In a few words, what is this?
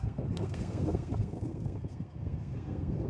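wind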